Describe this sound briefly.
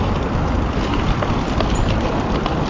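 Yeti SB5 mountain bike riding along a dirt trail: a steady low rumble of tyres on the ground, with scattered short, sharp ticks and clicks.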